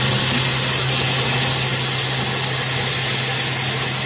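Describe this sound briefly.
Oxy-fuel cutting torch hissing steadily as it cuts through a steel pipe, with a steady low hum underneath.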